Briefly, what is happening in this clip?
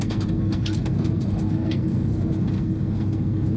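Steady low cabin drone inside an Airbus A330-200 on the ground after landing, with a constant hum tone running through it. A few faint clicks and distant voices sit above the drone.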